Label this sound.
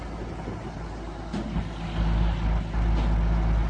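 diesel engine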